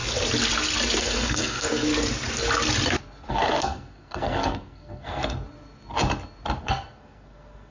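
Kitchen tap water splashing over a Bialetti Brikka moka pot in a stainless steel sink, cutting off abruptly about two and a half seconds in. Then about six short handling sounds as the used aluminium pot is separated on the stovetop.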